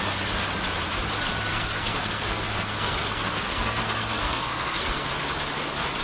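Pouring rain falling on a corrugated metal roof overhead: a dense, steady hiss of fine ticks, with a low steady hum underneath.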